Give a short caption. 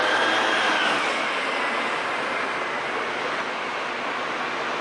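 Heavy construction machinery running close by.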